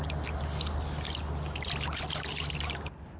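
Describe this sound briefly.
Water splashing and dripping as a largemouth bass is let go by hand at the surface.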